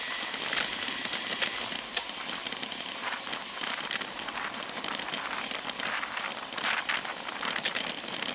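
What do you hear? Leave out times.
Rushing wind and road noise picked up by a camera mounted on a moving bicycle, a steady hiss with frequent crackles from wind and vibration on the microphone.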